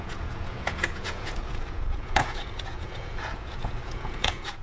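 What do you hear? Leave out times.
Large scissors cutting through cardboard.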